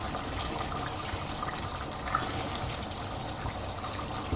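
Watery chicken curry simmering in a pot over a gas burner: a steady bubbling hiss, with light scrapes of a plastic spatula stirring it.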